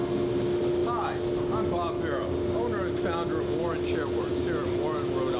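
Steady drone of running shop machinery with one constant hum, under a man talking.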